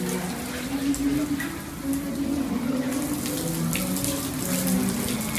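AquaGun adjustable hose spray nozzle spraying water onto a car's paintwork, a steady rushing hiss.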